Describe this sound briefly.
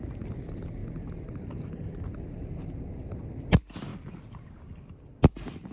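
A 5-inch canister shell firework: its fuse hisses and sputters.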